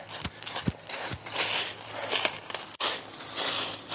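Footsteps crunching through dry fallen leaves at a walking pace, a crunch every half to three-quarters of a second.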